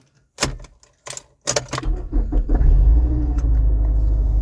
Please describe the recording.
Sound effects > Vehicles
Key Ignition
Key turning twice and starting the engine; Keys rattling and turning, starter motor running, engine revving up. Recorded on the Samsung Galaxy Z Flip 3. Minor noise reduction has been applied in Audacity. The car used is a 2006 Mazda 6A.
vehicle, ignition, car, start, key-ignition, engine, car-interior